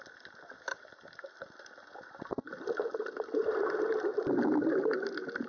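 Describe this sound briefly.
Underwater recording.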